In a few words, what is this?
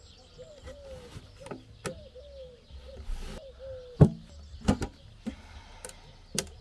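paint can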